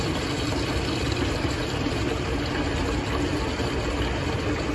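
Self-serve reverse-osmosis water dispenser running, filling a blue plastic five-gallon jug with a steady rush of water.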